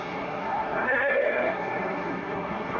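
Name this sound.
crowd chatter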